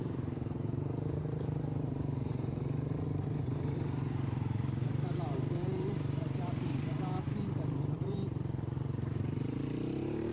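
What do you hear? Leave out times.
Suzuki GSX-R 750 inline-four engine running at steady moderate revs as the motorcycle threads a slow cone course.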